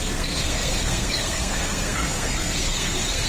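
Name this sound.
bird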